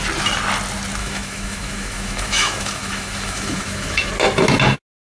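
A spatula stirring thick spinach and chicken mince in a pot, with a soft sizzle as it cooks down. Near the end a glass lid clatters onto the pot, then the sound cuts off briefly.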